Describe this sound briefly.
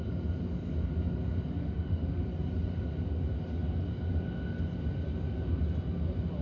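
Steady running noise of a Tokaido Line train at speed, the rumble of wheels on rails heard from inside a double-deck Green car.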